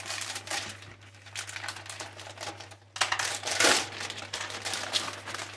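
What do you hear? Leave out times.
Food-prep handling noise at a kitchen counter: plastic packaging crinkling as a pizza base is unwrapped, with clatters and clicks from a baking tray and utensils, coming in irregular bursts with short pauses.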